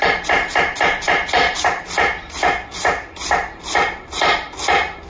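Chef's knife slicing green cabbage thin on a wooden cutting board: a steady, even run of short knife strokes, about four a second.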